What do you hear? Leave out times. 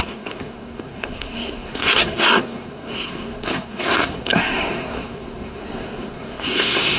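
Scattered rustles and clicks of things being handled and moved on a floor mat close to the microphone.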